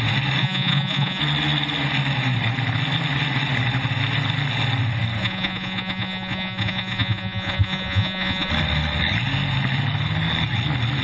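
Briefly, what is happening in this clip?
Quadcopter's electric motors and propellers buzzing, heard from on board.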